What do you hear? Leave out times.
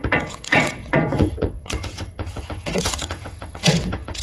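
Ratchet with chained socket extensions clicking and clinking as a spark plug is loosened out of a deep plug well.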